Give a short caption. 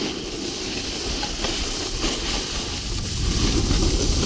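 Wind buffeting the GoPro microphone, a low rumble that surges and eases as the rider's speed changes, over the scraping hiss of sliding down packed, groomed snow.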